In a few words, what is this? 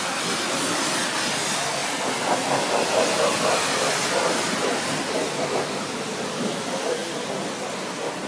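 pressure washer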